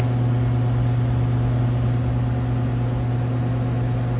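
Steady low hum with a faint hiss, the even drone of a room's ventilation fan or electrical equipment. There is one short, sharp click about a third of half a second in.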